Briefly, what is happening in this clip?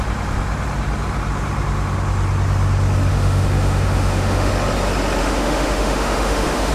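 Old Farmall tractor engine running steadily, driving a grain auger by its power take-off.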